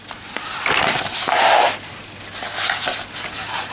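Paper pages of a booklet being flipped by hand: a rustling sweep lasting about a second and a half, then a few lighter flicks and ticks as the pages settle.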